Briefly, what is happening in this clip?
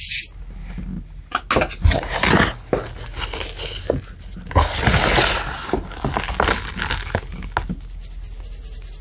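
Hands crushing and crumbling reformed gym chalk blocks: soft, powdery crunches in irregular bursts.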